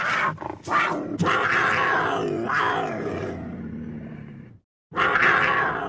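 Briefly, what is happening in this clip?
Edited jaguar calls.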